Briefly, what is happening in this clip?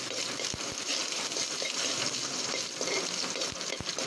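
Onion and garlic frying and sizzling in a metal wok, with a metal spoon scraping and clicking against the pan as it stirs.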